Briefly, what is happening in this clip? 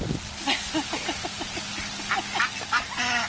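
Domestic ducks quacking repeatedly, several birds giving short calls, often in quick runs, as they crowd around someone holding food.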